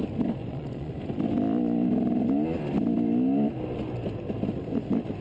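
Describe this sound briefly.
KTM enduro motorcycle engine revving up and down as the bike climbs a rough, rocky trail, heard from a camera mounted on the bike itself.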